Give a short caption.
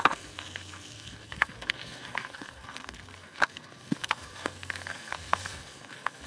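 Live eels, fish and snails shifting in a plastic bucket: scattered wet clicks and crackles.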